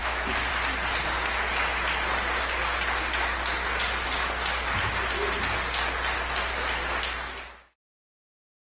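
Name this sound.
applause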